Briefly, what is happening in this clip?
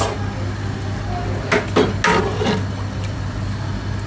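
Metal ladle clinking and scraping against a steel cooking pot and a serving bowl as curry is ladled out.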